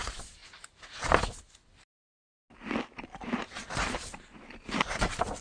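Stiff paper wall-calendar pages rustling and crinkling as they are lifted and flipped over, in several separate bursts, with a short gap of dead silence a little over one and a half seconds in.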